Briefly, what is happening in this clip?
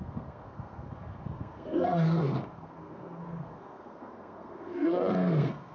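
A male lion roaring in a bout: about seven roars, each falling in pitch.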